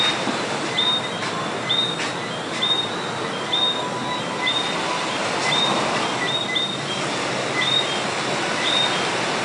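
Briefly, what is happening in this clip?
Nighttime chorus of small creatures that the speaker calls 'car alarm bugs'.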